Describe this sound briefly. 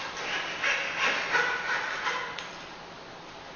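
Hammer blows driving wooden ribs down into a birchbark canoe hull.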